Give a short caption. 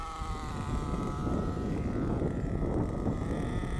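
HPI Savage X 4.6 nitro RC truck's 4.6 cc two-stroke glow engine running, its pitch rising and falling as the throttle is worked.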